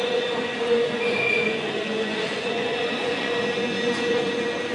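Steady road traffic: a continuous rumble of passing vehicles with a held humming engine tone.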